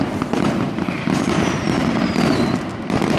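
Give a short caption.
Fireworks going off: a rapid run of bangs and crackles.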